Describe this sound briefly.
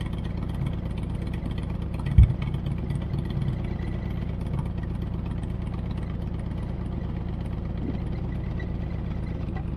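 2008 Harley-Davidson Road Glide's V-twin engine idling steadily.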